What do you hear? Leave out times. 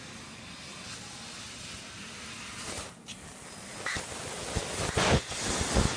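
Fiber laser cutting machine cutting sheet metal: a steady high hiss from the cutting head's gas jet as the beam cuts and throws sparks.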